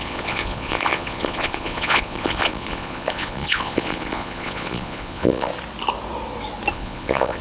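Close-miked chewing of a mouthful of sushi roll: quiet, irregular mouth clicks and small crunches, with a sharper click about three seconds in.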